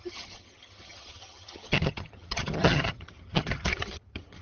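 Handling noise: a rustle, then a quick run of knocks and clicks, the loudest about two and a half seconds in.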